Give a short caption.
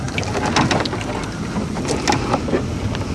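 Water splashing and dripping around a small wooden boat as wet gill net is handled, with scattered light knocks and clicks against the hull.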